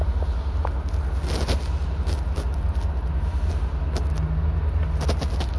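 A steady low rumble, like a running vehicle or machine, with scattered light clicks and knocks.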